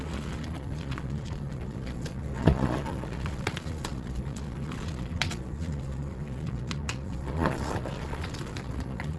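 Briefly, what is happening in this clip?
Hands crumbling and squeezing pink-dyed, dried powdery blocks.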